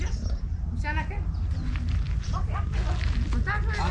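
Farm animals bleating, a few short wavering calls, over a steady low rumble of wind on the microphone.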